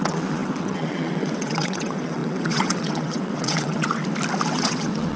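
Steady rush of river water, with a run of short, sharp splashes between about one and a half and five seconds in as a hooked tilapia thrashes at the surface.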